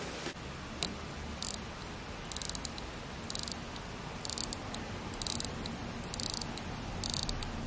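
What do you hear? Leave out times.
Vintage Rolex calibre 10.5 Hunter movement being hand-wound at the crown.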